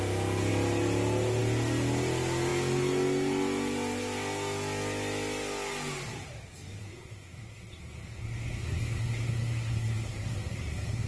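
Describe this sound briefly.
GM LS V8 on an engine dynamometer, idling.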